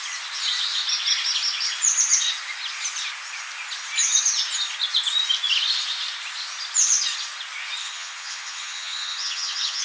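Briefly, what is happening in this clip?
Birds singing and chirping over a steady hiss.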